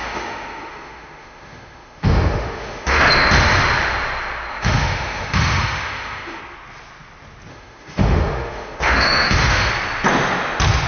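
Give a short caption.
Basketballs striking the hoop and bouncing on a wooden gym floor.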